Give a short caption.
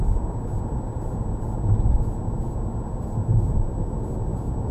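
Steady low rumble of a car's engine and tyres on the road, heard inside the cabin while driving, swelling a little now and then, with a faint thin high whine held throughout.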